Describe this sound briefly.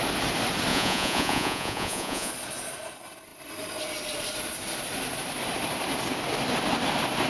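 Empty autorack freight cars rolling past close by: a steady rumble and rattle of steel wheels on rail, with thin, high-pitched wheel squeal over it and a few brief dips in the noise.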